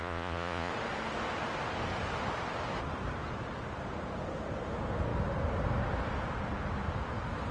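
Steady outdoor rush of wind on the microphone mixed with road traffic, turning a little duller about two and a half seconds in.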